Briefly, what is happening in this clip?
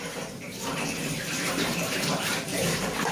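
Raw green banana being cut and peeled against the blade of a boti, with scraping strokes and a few sharp clicks, over a steady rushing hiss.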